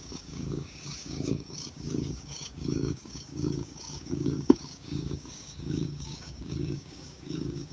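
Grey tabby cat purring while being stroked and scratched, the low purr swelling and fading about twice a second. A single sharp click sounds about four and a half seconds in.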